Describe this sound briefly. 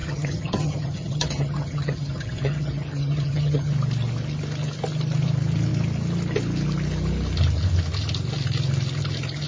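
Rendang sauce simmering and bubbling in a wok.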